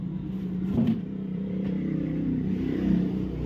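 A motor vehicle engine running steadily, picking up slightly after a sharp double knock about half a second in.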